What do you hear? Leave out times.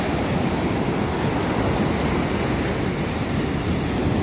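Ocean surf breaking offshore and washing up a sand beach.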